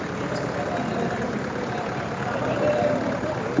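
Diesel tractor engines idling steadily under the general din of a large outdoor crowd, with no sudden events.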